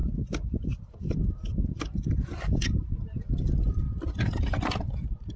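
Irregular metallic clicks and scrapes of a screwdriver working a jet loose inside a Trabant carburettor body, with the die-cast carburettor being handled, over a low rumble.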